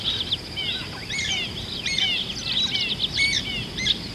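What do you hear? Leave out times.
Many birds chirping and calling at once, a busy chorus of short high notes.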